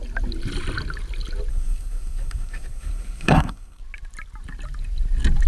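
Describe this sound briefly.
Water sloshing and gurgling around an action camera dipping underwater as a whitewater kayak capsizes and is rolled, with many short knocks and several sharper splashes.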